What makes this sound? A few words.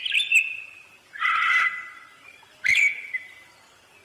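budgerigar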